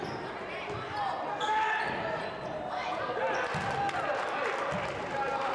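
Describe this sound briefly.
Basketball dribbled and bounced on a hardwood gym floor, under steady overlapping chatter from spectators and players in a gymnasium.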